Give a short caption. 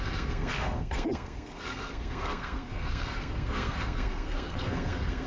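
2020 Specialized Enduro Comp mountain bike rolling fast down a dirt singletrack.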